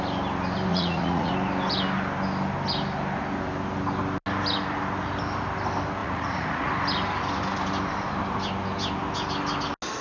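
Small birds chirping, many short high calls scattered throughout, over a steady low mechanical hum. The sound cuts out for an instant three times.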